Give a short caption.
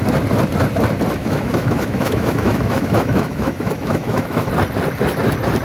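Jaw crusher running and breaking stone: a steady, heavy mechanical rumble with a dense, irregular clatter of knocks as rock is cracked and crushed between the jaws.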